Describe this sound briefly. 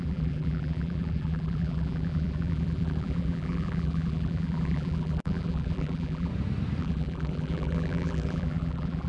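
Harley-Davidson Street 750's V-twin engine running steadily under way, a continuous low rumble.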